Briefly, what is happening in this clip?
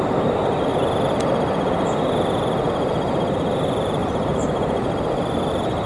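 Outdoor ambience: a steady rushing noise.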